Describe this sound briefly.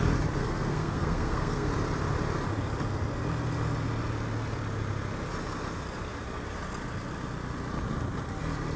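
KTM Duke 250 single-cylinder engine under way.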